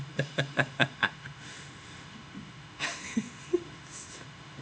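A young man laughing: a quick run of about six short bursts in the first second and a half, then a brief breathy sound about three seconds in.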